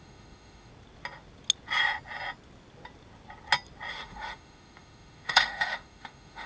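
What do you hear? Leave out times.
Underwater metallic clinks, knocks and rattles in several short clusters.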